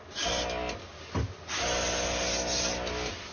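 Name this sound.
airbrush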